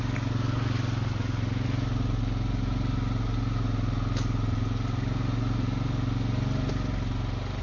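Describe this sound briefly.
Honda Rancher 420 ATV's single-cylinder four-stroke engine running steadily under way, its note holding nearly constant throughout.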